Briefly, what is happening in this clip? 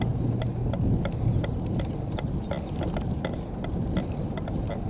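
Wind rushing over a handcycle-mounted GoPro's microphone while the handcycle rolls along, with a constant fast ticking from the chain and drivetrain as the rider cranks.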